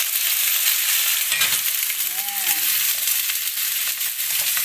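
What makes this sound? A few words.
frying vegetables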